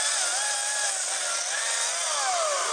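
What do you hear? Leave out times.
Ryobi 40-volt brushless electric 14-inch chainsaw cutting into the trunk of a small spruce.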